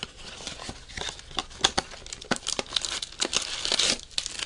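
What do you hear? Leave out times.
Cardboard trading-card blaster box being torn open by hand, with ripping and crinkling of card stock and wrapping.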